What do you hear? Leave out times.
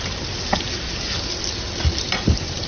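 Minced pork bulgogi sizzling loudly in a frying pan.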